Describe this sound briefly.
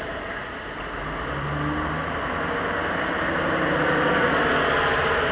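Road traffic on a wet street.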